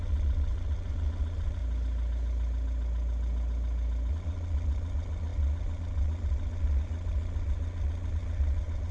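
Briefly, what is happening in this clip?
Steady low engine hum of an idling vehicle, even in loudness, with a few faint steady tones above it.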